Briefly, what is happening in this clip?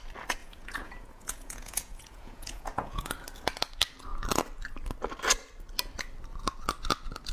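Close-up eating of soy-marinated crab: shell and legs cracking and crunching as they are broken and bitten, with chewing in between. Many sharp, irregular cracks and clicks, some in quick runs.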